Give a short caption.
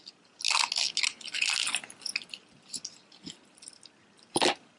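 Costume-jewellery necklaces being handled.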